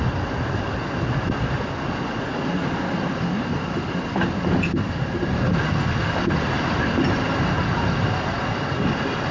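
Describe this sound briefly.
Car driving along a city street: steady engine and road rumble.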